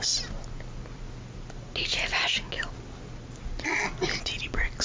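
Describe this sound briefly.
Whispering close to a microphone in short separate bursts, ASMR-style, with faint mouth clicks between them.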